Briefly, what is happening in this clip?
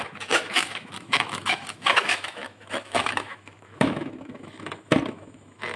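Fingers rubbing and squeezing an inflated latex balloon, giving a dense run of squeaks and scrapes against the rubber.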